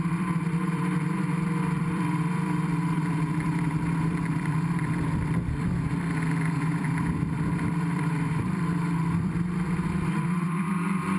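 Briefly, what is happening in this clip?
Gaui 500X quadcopter's electric motors and propellers buzzing steadily, heard up close from the onboard camera.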